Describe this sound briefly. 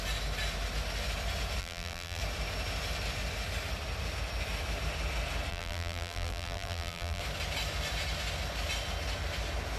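Union Pacific and Norfolk Southern diesel-electric freight locomotives running steadily as they pass and pull away. Their engines give a continuous low rumble, mixed with the sound of train wheels rolling on the rails.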